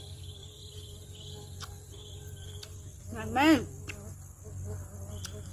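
Insects trilling steadily, a continuous high buzz with a softer pulsing chirp that comes and goes. A little under three and a half seconds in, a person makes one short voiced sound that rises and falls, the loudest thing heard.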